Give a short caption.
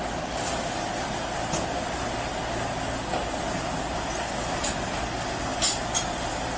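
Yonggong YGX260-7 crawler excavator's diesel engine running steadily under working load.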